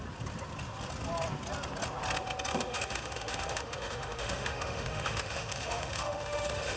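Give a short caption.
Modified pulling tractor powered by an aircraft radial engine.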